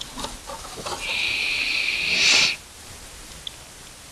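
Plastic computer case halves scraping and creaking as the bottom cover is prised apart, a hissing scrape of about a second and a half that rises and stops abruptly, with a few light clicks of the plastic before it.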